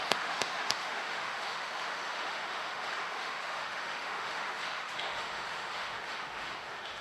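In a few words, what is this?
applause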